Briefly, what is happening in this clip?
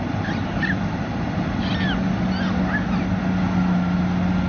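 Kubota DC70 combine harvester's diesel engine running steadily with a low hum while cutting rice.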